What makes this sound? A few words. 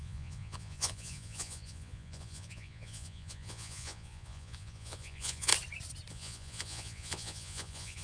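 cardboard handling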